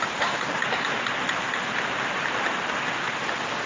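Steady rushing background noise, with a few faint short ticks in the first second and a half.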